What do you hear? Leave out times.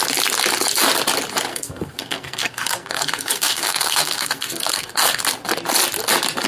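Foil trading-card pack wrappers crinkling and rustling as they are handled and opened by hand, an irregular crackle.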